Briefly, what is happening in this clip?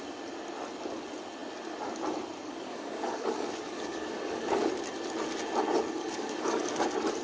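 Hanging-type chemical disperser running.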